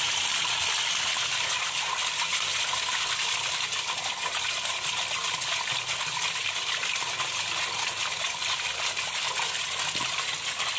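Backed-up sewage gushing steadily out of the open inspection opening of a blocked PVC sewer stack and splashing down: the water held upstream of the blockage draining out under pressure.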